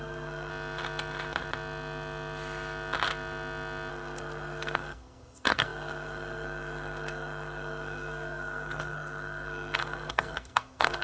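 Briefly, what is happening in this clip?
The woofer of a Paradigm Atom bookshelf speaker, driven by a test tone from an oscillator, makes a steady low hum with its cone moving about a quarter of an inch. This keeps the cone centered while the glue on its new foam surround sets.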